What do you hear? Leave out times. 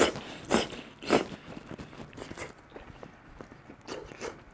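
A person slurping udon noodles.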